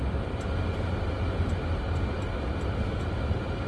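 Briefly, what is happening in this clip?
Steady low rumble of a car's engine and tyres, heard inside the cabin while driving slowly on a snow-covered road.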